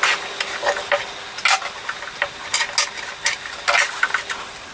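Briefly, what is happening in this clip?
Domestic electric sewing machine stitching in short runs.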